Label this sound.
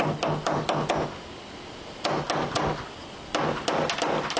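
mallet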